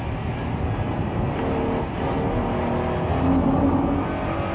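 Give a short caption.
Honda NSX's 3.0-litre V6 pulling hard under acceleration, heard from inside the cabin.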